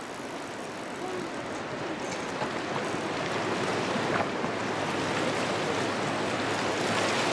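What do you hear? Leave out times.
Steady rush of fast-flowing river rapids, with a few faint voices in the background.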